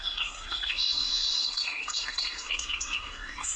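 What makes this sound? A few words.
birdsong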